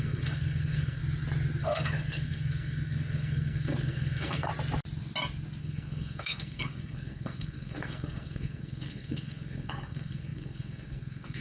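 Scattered light clinks and taps of bowls and spoons at a meal, with one sharper click about six seconds in, over a steady low hum.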